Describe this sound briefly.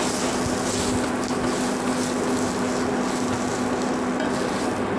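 Pita bread sizzling as it fries on a hot nonstick pan, with a plastic slotted spatula pressing and moving it and four sharp clicks of the spatula against the pan.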